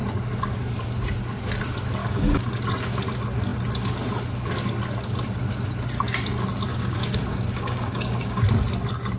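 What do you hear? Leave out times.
Kitchen faucet running steadily into a stainless-steel sink as tomatoes and green chiles are rinsed under the stream by hand.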